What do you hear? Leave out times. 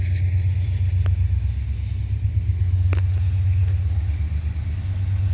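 Norfolk Southern diesel locomotive's engine running with a steady deep drone as it hauls a ballast hopper train past.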